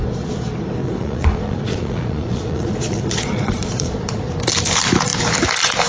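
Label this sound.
paper wrapper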